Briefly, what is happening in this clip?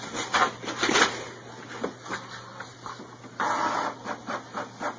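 Canon inkjet printer printing: the print head and paper feed run in quick irregular spurts of clicking and whirring, over a steady low hum.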